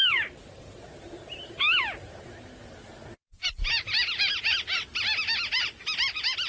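White-browed crake calling: a rapid chattering series of arched notes, then two louder calls that slide downward in pitch. After a brief gap about three and a half seconds in, another long, rapid chattering series starts and stops just before the end.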